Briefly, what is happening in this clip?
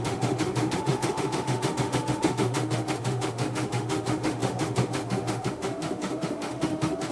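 CNY portable embroidery machine stitching a design.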